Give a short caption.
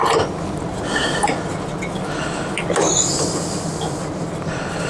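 Sharp little clicks of a low-profile CPU cooler's push-pin latches being twisted and pulled up to release them from the motherboard.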